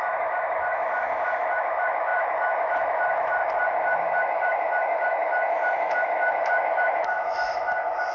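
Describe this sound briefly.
Diesel engine sound from a model SD90/43MAC locomotive's sound decoder, running steadily through a small tinny speaker.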